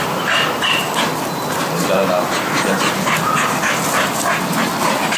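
Springer spaniel panting: a few short, sharp breaths, the loudest about five seconds in.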